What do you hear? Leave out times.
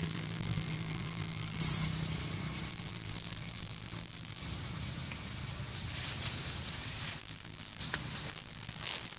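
Steady high-pitched chorus of insects, over a low steady hum. A few faint rustles or ticks come late on.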